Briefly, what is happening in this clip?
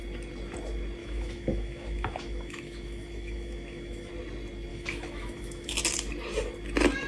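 Someone eating close to the microphone: quiet chewing with a few scattered sharp clicks.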